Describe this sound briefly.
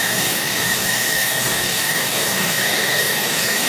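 F-16 jet engine running on the ground: a steady high turbine whine over a rushing hiss.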